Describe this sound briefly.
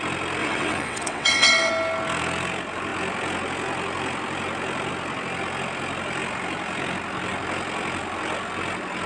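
Tractor engine idling steadily throughout.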